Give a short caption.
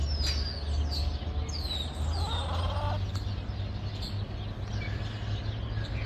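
Domestic fowl calling a few times, with small birds giving short, high, falling chirps over them.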